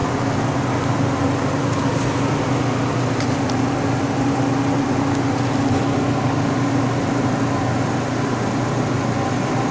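Steady mechanical hum and hiss, like a fan or ventilation running, that cuts out abruptly for a moment near the end.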